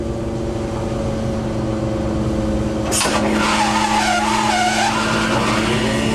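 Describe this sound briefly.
Fishing boat's deck machinery and engine running with a steady drone.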